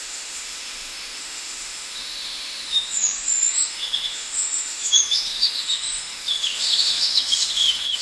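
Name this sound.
bird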